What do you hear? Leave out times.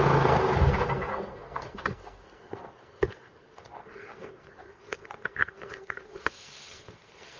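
Holden RG Colorado's four-cylinder turbo-diesel idling loudly through a straight dump pipe with the muffler removed.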